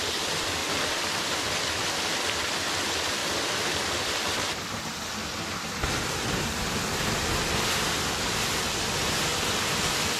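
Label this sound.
waterfall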